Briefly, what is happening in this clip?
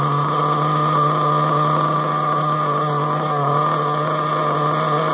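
Small nitro (glow-fuel) engine of a radio-controlled monster truck idling steadily.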